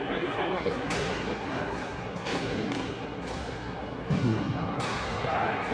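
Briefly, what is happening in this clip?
Ball hockey play in a large, echoing indoor arena: sharp knocks of sticks, ball and boards over the players' shouting and chatter.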